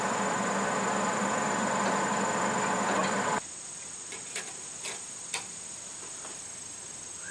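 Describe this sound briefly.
Light clicks and clinks of steel parts being handled and fitted on a go-kart frame, over a steady background hum and hiss.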